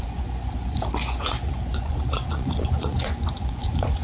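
Biting into and chewing a hot dog topped with crunchy potato chips: a string of small crunches and mouth sounds.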